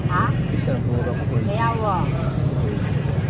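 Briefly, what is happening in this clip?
Several people talking in short snatches around a market stall, over a steady low hum.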